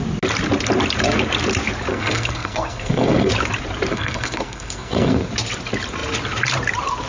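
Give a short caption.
Water sloshing and dripping as small Thai eggplants are washed by hand in a steel bowl of water, with irregular knocks and splashes as handfuls are lifted out and dropped into a plastic colander.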